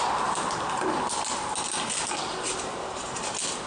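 Clear plastic film crinkling in irregular small crackles and clicks as it is peeled off a circuit board coated with yellow UV solder mask.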